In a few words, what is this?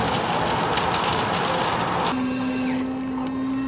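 coffee machine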